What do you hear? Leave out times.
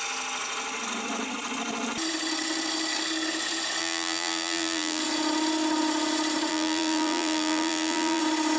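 Wood lathe spinning a figured maple bowl blank while a turning gouge cuts it: a steady hum with the hiss and scrape of the tool peeling off shavings. The sound breaks off and shifts in pitch a few times.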